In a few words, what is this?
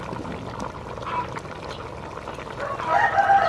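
rooster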